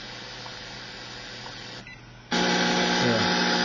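Grundig 750 shortwave receiver giving faint steady static, dropping out for a moment about two seconds in as it is retuned, then a loud steady buzzing hum comes in: band noise on 10 MHz with no WWV signal to be heard.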